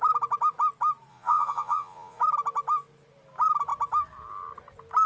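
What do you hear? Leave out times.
Zebra dove (perkutut) cooing: repeated phrases of rapid staccato coo notes with short pauses between them.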